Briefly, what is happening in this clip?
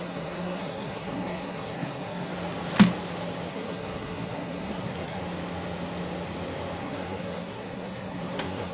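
Typing on a computer keyboard.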